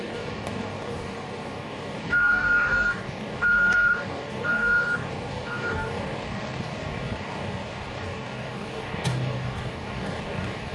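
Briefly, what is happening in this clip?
Caterpillar 415F skip loader's diesel engine idling steadily while its loader bucket and rear grader blade are worked through the hydraulics.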